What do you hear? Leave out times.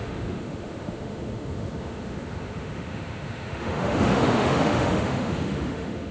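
Small sea waves breaking and washing up a sand-and-pebble shore.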